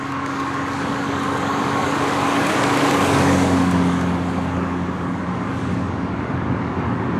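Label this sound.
car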